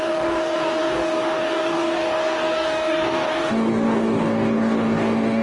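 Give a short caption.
Diesel engines of a Boxer 322D mini skid steer and a tow-behind drum wood chipper running as brush is fed into the chipper.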